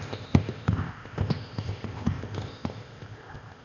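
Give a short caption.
Several basketballs being dribbled on a hardwood gym floor, with many quick bounces at an uneven pace as different players' dribbles overlap.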